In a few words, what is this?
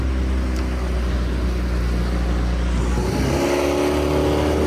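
outboard motor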